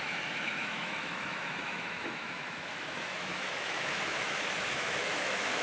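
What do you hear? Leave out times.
Model electric trains running on the layout's track.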